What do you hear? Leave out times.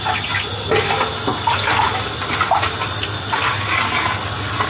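Wooden spoon stirring sugar into water in a large stainless steel pot to dissolve it for syrup: faint sloshing of the liquid with small, irregular knocks and scrapes of the spoon against the pot.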